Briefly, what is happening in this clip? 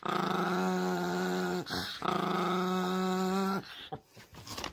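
A small chihuahua-type dog growling with teeth bared, in four long drawn-out bouts with short breaks between them.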